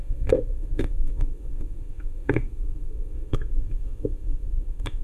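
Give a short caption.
Muffled underwater sound heard through an action camera's waterproof housing in shallow surf water: a low steady hum with about ten irregular sharp clicks and knocks.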